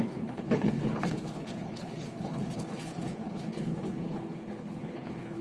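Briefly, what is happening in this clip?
A 185 series electric train heard from inside the carriage while running: a steady hum from the motors and gearing that rises slowly in pitch as the train gathers speed, over the rumble of wheels on the rails.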